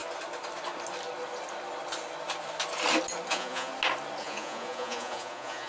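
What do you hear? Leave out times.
Tableware clinking during a meal: a spoon and hands against glass plates and bowls.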